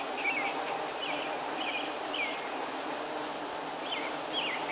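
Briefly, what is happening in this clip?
A swarm of bees foraging in a flowering holly tree, buzzing in a steady hum.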